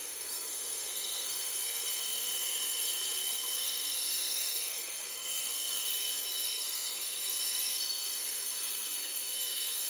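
Table saw running and cutting through a sheet of insulated plastic panel: a steady, high-pitched hiss of the blade in the plastic, with a faint steady whine of the motor.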